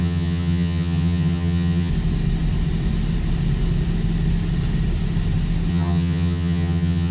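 Heavy machinery running with a steady low drone and a constant deep hum, unchanging throughout.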